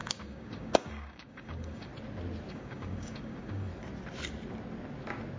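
Small plastic capsule from a chocolate surprise egg being handled and pulled open: a few sharp plastic clicks, the loudest about half a second in, over a low steady background hum.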